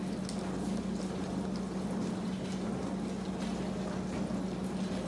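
A felt-tip marker writing on a plastic zip-top freezer bag, a faint scratchy rubbing, over a steady low hum and hiss.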